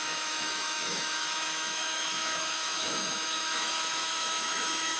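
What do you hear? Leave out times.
Power drill spinning a mixing rod in a can of thick POR-15 fuel tank sealer. It runs at a steady speed, an even whirring hiss with faint steady whine tones.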